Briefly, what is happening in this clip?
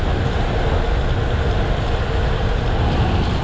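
Wind buffeting the microphone of a moving car, over the car's road noise.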